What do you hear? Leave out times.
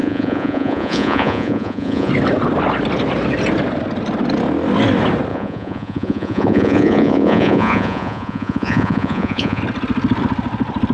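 KTM EXC-F 500 single-cylinder four-stroke dirt bike engine running under way off road, its revs rising and falling repeatedly with the throttle, with occasional sharp knocks.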